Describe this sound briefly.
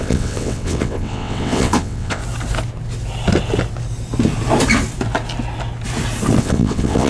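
Cardboard hobby boxes of trading cards being picked up and set down on a table one after another: irregular knocks and thumps with light rustling, over a steady low hum.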